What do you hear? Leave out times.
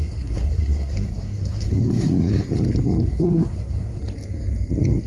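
A dog growling low in short rough bursts, in two bouts.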